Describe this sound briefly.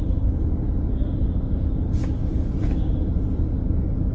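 Steady engine and road rumble of a vehicle driving through city traffic, with a constant low hum. A few faint, short high beeps and clicks come and go over it.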